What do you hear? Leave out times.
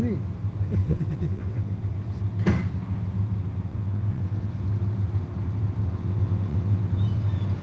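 Heavy open-pit mining machinery's diesel engines running with a steady low drone, with a few sharp knocks.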